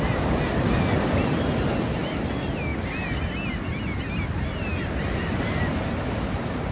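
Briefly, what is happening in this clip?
Sea surf.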